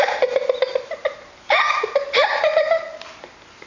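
High-pitched laughter and giggling in rapid bursts, breaking off and dying down near the end.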